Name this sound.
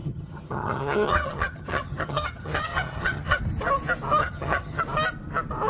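goose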